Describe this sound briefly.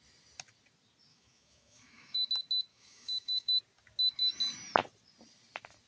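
Handheld Diamond Selector II gem tester beeping in five quick runs of about three high beeps each as its probe is pressed against a stone. The beeping is the tester's signal of a reading in its diamond range.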